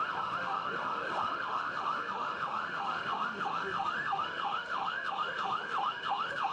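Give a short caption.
Emergency vehicle siren in a fast yelp.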